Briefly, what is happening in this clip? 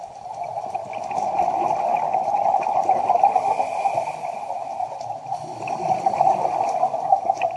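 Underwater sound of a scuba diver breathing through a regulator.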